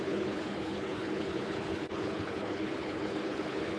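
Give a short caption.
Steady whooshing of a ventilation fan, with a faint low hum.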